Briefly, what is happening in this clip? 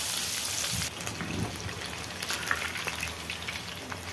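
Hot oil sizzling in an iron kadai as chicken feet deep-fry, with the clink and scrape of a metal skimmer.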